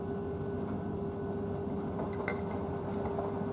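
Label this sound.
washing machine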